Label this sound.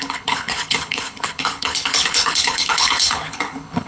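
spoon and bowl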